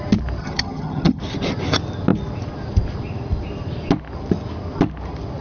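A large kitchen knife chopping a baby shark into steaks on a wooden chopping board, each stroke a sharp knock of the blade through the flesh onto the wood. About nine chops at an uneven pace.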